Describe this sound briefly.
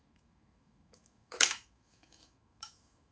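Sharp clicks and knocks of a screwdriver prying at the clips of an electric motor's steel casing, scattered one at a time with quiet gaps between them.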